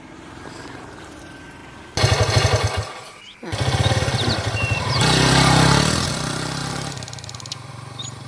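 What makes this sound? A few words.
motorcycle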